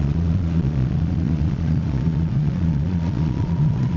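Passenger train moving through the station tracks: a steady, loud low rumble.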